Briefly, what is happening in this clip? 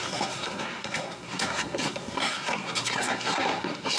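Passenger footrest cover being worked loose and lifted off a Honda Gold Wing motorcycle: irregular scraping, rubbing and light clicks of the trim piece against the frame.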